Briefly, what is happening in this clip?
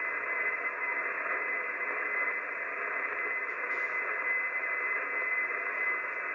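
Static hiss from an Icom IC-751 HF transceiver's receiver on an open channel, with no station transmitting. A steady high whistle runs through the hiss.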